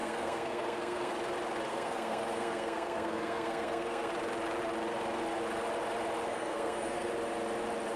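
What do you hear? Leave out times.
AgustaWestland AW159 Wildcat HMA Mk2 helicopter hovering close by, its twin turboshaft engines and rotors running loud and steady.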